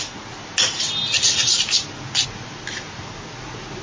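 Steel spoon clinking and scraping against a stainless-steel pot while stirring a thick, oily spice marinade: a run of sharp taps and scrapes, some briefly ringing, quieter near the end.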